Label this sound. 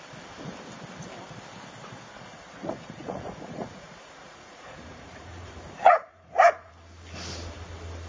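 dog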